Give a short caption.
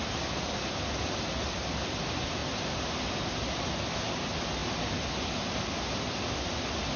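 Small waterfall spilling over a rock ledge into a pool: a steady, even rush of falling water.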